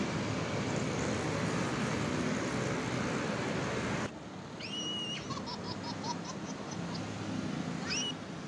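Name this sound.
traffic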